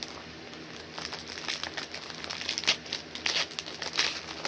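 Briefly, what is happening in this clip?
The wrapper of a bar of soap crinkling and crackling as it is handled.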